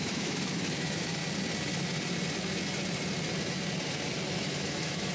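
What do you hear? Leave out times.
Helicopter engine and rotor heard from inside the cabin: a steady drone with a thin, high, constant whine on top.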